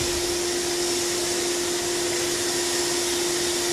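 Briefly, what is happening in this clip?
Inside a 115 series electric multiple-unit train apparently at a standstill: a steady hum from the train's equipment.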